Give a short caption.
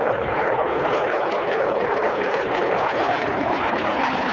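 Mitsubishi F-2 fighter's single afterburning turbofan jet engine roaring overhead during a display flight, with a sweeping, phasing rush as the jet passes and turns.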